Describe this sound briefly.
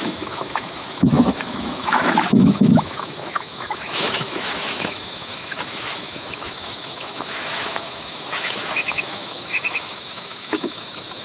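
A steady, high-pitched chorus of night insects.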